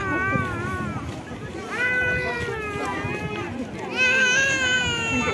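High-pitched voices calling out in long, drawn-out shouts: three calls of about a second and a half each, their pitch bending up and down.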